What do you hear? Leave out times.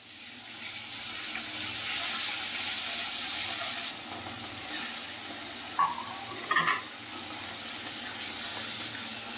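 Pomfret fish pieces sizzling as they shallow-fry in hot oil in a kadai, stirred and turned with a wooden spatula.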